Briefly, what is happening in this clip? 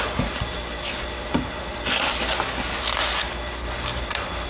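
Paper pages of a picture book being handled and turned: several faint rustles and soft flicks.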